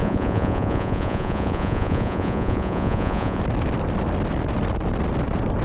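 Steady, loud wind buffeting on a GoPro's microphone on a moving scooter, mixed with the scooter's running and road noise.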